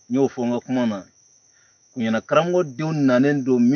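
A man speaking in short phrases, with a pause of under a second in between, over a steady high-pitched trilling of insects.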